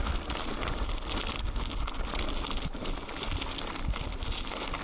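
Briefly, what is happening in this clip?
Bicycle being ridden: tyres rolling over the ground and the bike rattling, with many small clicks and knocks, under a steady rumble of wind on the microphone.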